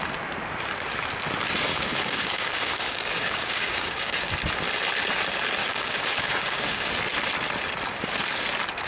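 Plastic bag crinkling and rustling as dry pasta is shaken out of it into a pot of boiling water, louder about halfway through.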